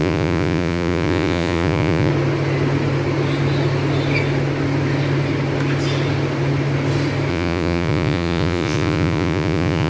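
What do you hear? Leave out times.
Bhallas (urad-dal dumplings) deep-frying in hot oil in a small frying pan: a soft sizzle with scattered faint crackles and pops, under a steady low mechanical hum.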